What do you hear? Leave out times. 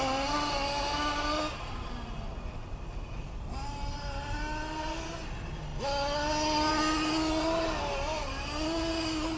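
Nitro 1/8-scale RC car's small two-stroke glow engine revving up and easing off again and again as the car is driven. A buzzing, whine-like engine note rises and falls with the throttle.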